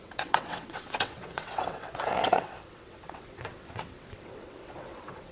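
A page of a picture book being turned by hand: soft paper rustling and a few light handling clicks, mostly in the first half.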